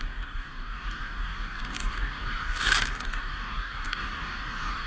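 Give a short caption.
Toboggan runners hissing steadily over the packed snow of a sledging run, with scattered sharp scrapes and clicks and a constant low rumble.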